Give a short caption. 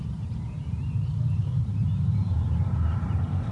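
Outdoor background: a steady low rumble.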